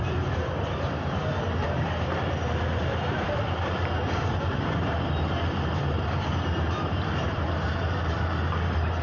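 A passenger train rolling slowly out of a station, heard from an open coach door: a steady low rumble of the coaches on the rails, with a thin, high-pitched wheel squeal running through it.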